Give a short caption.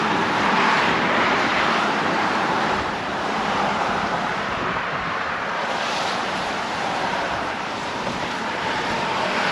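Road traffic passing on a bridge, heard as a continuous rushing noise over wind.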